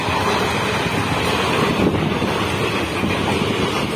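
Passenger train running at speed, heard from an open coach doorway: a steady rush of wheels rolling on the rails mixed with wind blowing across the microphone.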